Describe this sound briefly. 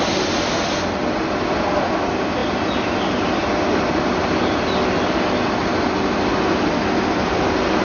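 Stationary train headed by an EF81 electric locomotive standing at the platform with its onboard machinery running: a steady mechanical hum with a droning tone.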